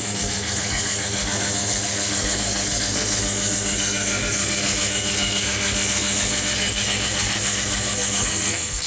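Resistance seam welder working: the 100 kVA welding machine hums and buzzes with an uneven low throb as its copper wheel electrode welds a steel drum seam, over the steady hiss and splash of cooling water. The hum cuts out about nine seconds in.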